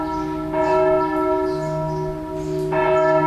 Platz vor Palazzo Salis
Palazzo Salis, Tirano, Italien, Platzgeräusche davor